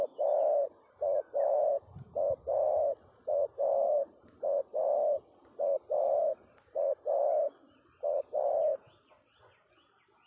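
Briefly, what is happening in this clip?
Spotted dove cooing.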